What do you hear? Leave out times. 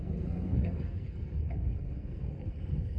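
Low rumble of a vehicle driving slowly over a rough dirt trail, heard from inside the cab.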